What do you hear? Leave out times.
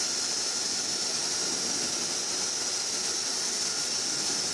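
Bottling and automatic case-packing line machinery running: a loud, steady mechanical din with a high hiss over it, and faint knocks now and then.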